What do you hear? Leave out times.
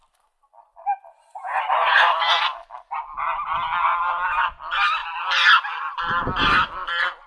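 Ducks quacking, many harsh nasal calls overlapping in long runs.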